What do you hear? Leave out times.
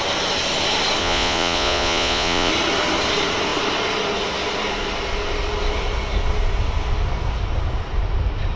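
South Western Railway electric multiple unit pulling out of the station, its traction motors giving a high whine that shifts in pitch as it gathers speed over the run of the wheels on the rails.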